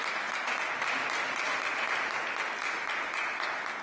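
A congregation applauding, with one person clapping close by at about four claps a second over the general clapping.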